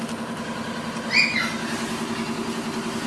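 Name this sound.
puppy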